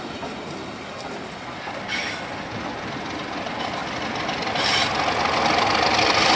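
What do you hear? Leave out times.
A diesel-hauled train of passenger coaches passing, its wheels clattering over the rail joints.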